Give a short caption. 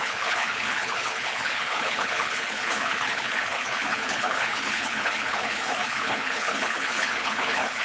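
Trevally (talakitok) fillet deep-frying in a wok of hot oil: a steady, even sizzle that holds unchanged throughout.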